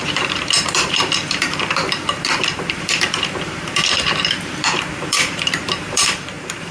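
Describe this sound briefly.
A metal spoon stirring cacık (watered yogurt with ice cubes) in a glass bowl, with quick, irregular clinks of spoon and ice against the glass.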